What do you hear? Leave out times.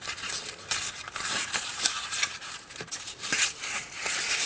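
Origami paper rustling and crinkling as it is folded and creased by hand, with many small crackles throughout.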